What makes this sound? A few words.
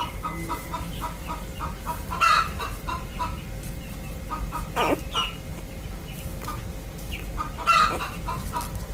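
animal calls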